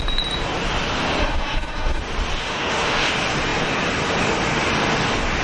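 Airbus A319 jet airliner landing, its engines giving a loud steady rushing roar with a faint steady whine through it as it flares over the runway. Wind buffets the microphone in gusts, loudest near the start and about one and a half seconds in.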